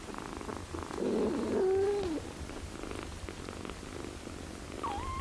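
Nursing mother cat purring steadily, with two short meows, one about a second in and another near the end.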